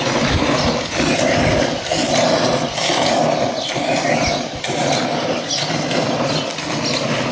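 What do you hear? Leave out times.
Goat being hand-milked into a steel pail.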